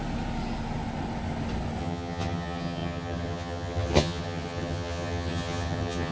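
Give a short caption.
An off-road vehicle driving on a dirt trail.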